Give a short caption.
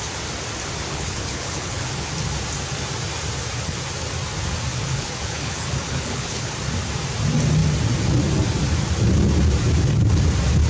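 Heavy rain falling steadily.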